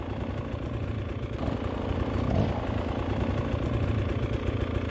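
Dirt bike engine running steadily at low revs.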